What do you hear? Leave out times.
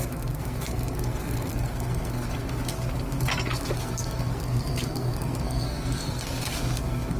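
Pork rib soup simmering in a stainless pot: the broth bubbles with scattered small pops and ticks over a steady low hum.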